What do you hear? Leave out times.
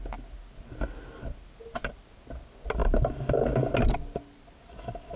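Shotgun handling noise: irregular clicks, knocks and rustling as the gun is lowered and its barrel brushes through long grass.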